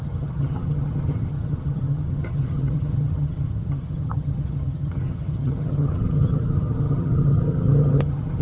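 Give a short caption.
Car engine and road rumble heard from inside the cabin while driving.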